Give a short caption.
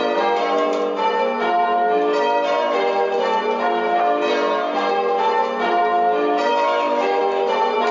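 Change ringing on a ring of six church bells with a 13 cwt tenor: the bells strike one after another in a steady rotating sequence, their tones overlapping without a break.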